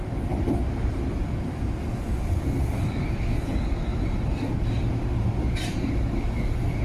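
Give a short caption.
Osaka Metro Sennichimae Line subway train running through the tunnel, heard from inside the car: a steady low rumble of wheels and running gear.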